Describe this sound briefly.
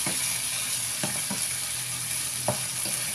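Stir-fry sizzling in a frying pan while a wooden spatula turns the egg tofu, sausage and shrimp. The steady sizzle is broken by about nine irregular scrapes and knocks of the spatula against the pan.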